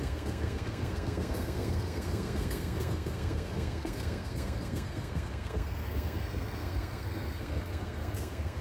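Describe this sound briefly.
A CN freight train's cars rolling past with a steady low rumble of wheels on rail.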